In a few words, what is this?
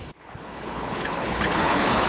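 car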